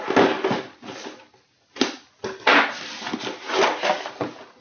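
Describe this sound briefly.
Cardboard packaging being opened by hand.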